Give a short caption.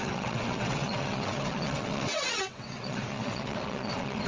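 Steady engine and road noise of a truck driving on a highway, heard from inside the cab.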